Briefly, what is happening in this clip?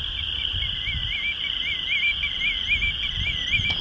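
A steady high-pitched chorus of calling frogs, the loudest sound.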